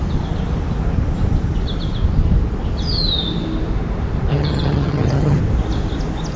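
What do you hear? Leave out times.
Several birds chirping and singing, short arching calls repeated throughout, over a low steady rumble.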